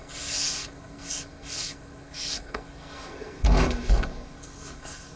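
A few soft swishes of handling, then a wooden MDF board is set down flat on a towel-covered bench with two dull thumps a split second apart, about four seconds in.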